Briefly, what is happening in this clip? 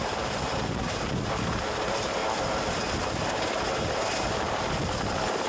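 Sikorsky VH-3D Sea King helicopter (Marine One) hovering low, its twin turbine engines whining steadily under the rapid beat of the main rotor.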